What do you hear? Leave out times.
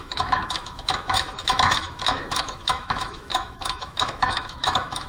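Bench shop press being worked to bring its ram down onto the bearing installer on a Harley 5-speed drive gear.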